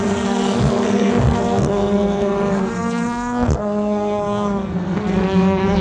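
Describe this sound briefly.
A pack of BTCC touring cars, with turbocharged 2.0-litre four-cylinder engines, accelerating hard out of a hairpin. Several cars rev up through the gears at once, their pitch rising and dropping back at each upshift, one car after another.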